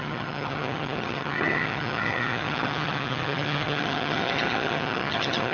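A few short whistled notes and chirps from common mynas over a steady background hum of traffic, with two sharp clicks.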